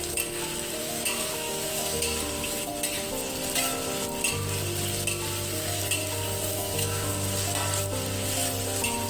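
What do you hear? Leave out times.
Peanuts sizzling in hot oil in a wide metal wok while a spatula stirs them steadily, scraping against the pan with many short clicks.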